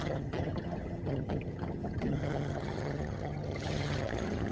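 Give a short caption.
Small inflatable dinghy under way on an electric trolling motor: water rushing and splashing at the hull.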